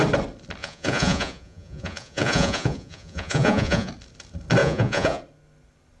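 Turntable stylus worked by hand on a spinning vinyl record, giving bursts of harsh scratchy noise about once a second, five in all, then stopping shortly before the end.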